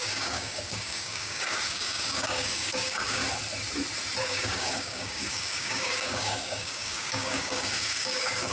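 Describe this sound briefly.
Boiled jackfruit pieces sizzling in fried masala in a metal kadai as they are turned over and coated with a metal spatula, which scrapes and clicks against the pan now and then.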